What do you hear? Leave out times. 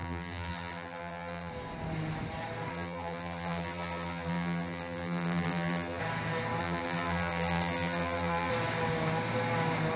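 Massey Ferguson 6480 tractor running under load, driving a trailed Claas Jaguar 75 forage harvester through the PTO as it picks up and chops grass for silage.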